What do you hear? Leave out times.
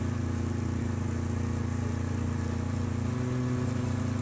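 Snowmobile engine, heard close from the sled carrying the camera.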